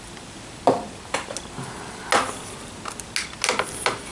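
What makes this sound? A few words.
tool handling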